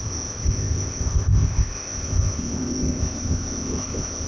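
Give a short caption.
Steady high-pitched trill of insects in the summer grass, over a low rumble and soft knocks as the hive frames are handled.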